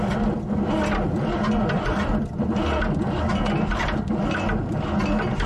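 Starter cranking a long-dormant GMC 401 V6 truck engine on starting fluid, turning it over in a steady rhythm without it catching yet.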